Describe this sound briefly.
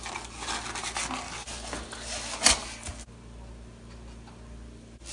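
Paper crinkling and scraping as baking soda is scooped from its opened container with a tablespoon.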